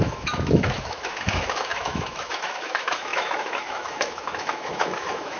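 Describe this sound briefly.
Heavy thunderstorm rain falling: a steady hiss with many sharp ticks of drops striking.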